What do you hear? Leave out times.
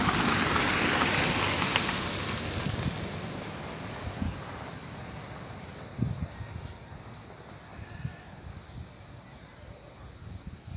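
A car driving away on a dirt road.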